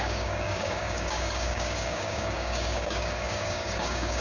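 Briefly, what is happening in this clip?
29-day-old puppies squeaking and whimpering faintly in short scattered bits.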